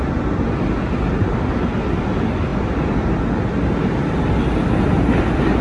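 Steady rumble and running noise inside a Kawasaki R211A subway car as the train travels, growing slightly louder toward the end.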